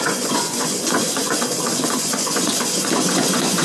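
Stuart live-steam model engines running off a small boiler plant: a quick, regular beat of clicks and steam exhaust, several a second, over a steady hiss of steam.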